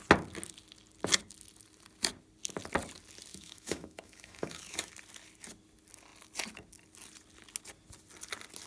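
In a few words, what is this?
slime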